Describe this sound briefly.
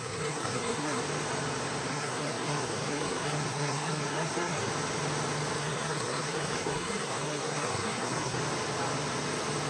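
Metal lathe running steadily, its motor and gearbox humming while a forklift clutch hub is turned down to a smaller outside diameter in the chuck.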